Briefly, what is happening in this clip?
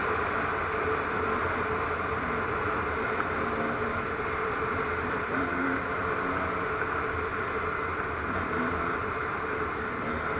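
Off-road vehicle engine running steadily while driving a dirt road, with a constant rush of wind and road noise over an onboard microphone.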